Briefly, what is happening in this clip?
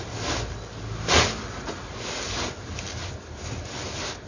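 Full woven plastic rice sacks rubbing and scraping against each other as they are dragged and shifted on a stack.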